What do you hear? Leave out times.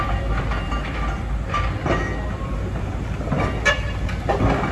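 Demolition-site and street noise.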